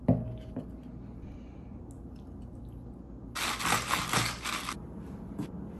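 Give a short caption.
A wooden spatula serving pasta from a pan into a ceramic bowl.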